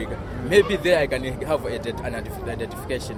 Hillbrow, Johannesburg, South Africa - hawkers
A recording of Ras, a hawker who makes a living selling sweets, cigarets & clothing of the streets. He's from Malawi.